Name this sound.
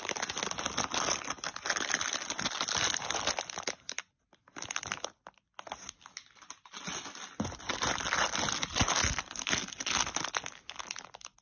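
plastic bag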